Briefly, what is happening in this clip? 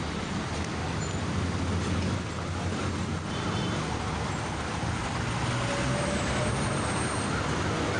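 Busy city street traffic: vehicle engines running and passing, a jeepney among them.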